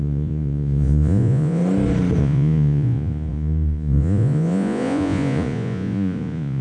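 Nissan Skyline R32's RB20DET turbocharged straight-six idling through a newly fitted ISR turbo-back exhaust, then revved twice about three seconds apart, each rev climbing quickly and falling back slowly to idle.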